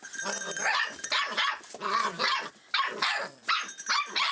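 Rough collie puppies, about six weeks old, barking and yipping in quick, high-pitched bursts, several a second.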